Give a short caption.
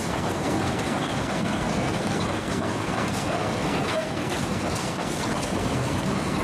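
Steady machinery din from a motor stator production line, a constant rattling clatter with scattered small clicks and knocks.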